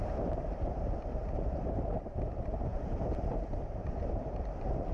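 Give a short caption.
Heavy wind buffeting on a camera microphone carried at highway speed on a flatbed tow truck, over a steady low rumble of road and truck noise.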